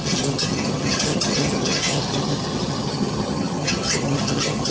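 Kerosene pressure stove burning with a freshly lit yellow flame: a steady rushing of the burner, with scattered light metallic clicks from the tank's valve and pump being worked.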